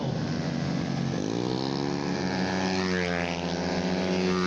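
Racing automatic scooter engine from the 130 cc tuned-standard class, revving up as it accelerates. Its pitch climbs from about one and a half seconds in, then holds high and steady.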